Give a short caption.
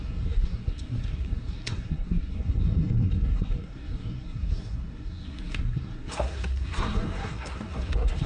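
Steady wind rumbling on the microphone on an open boat deck, with a few sharp clicks of fishing tackle.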